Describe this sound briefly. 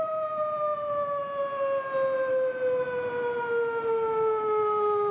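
Fire engine siren wailing. The pitch climbs quickly.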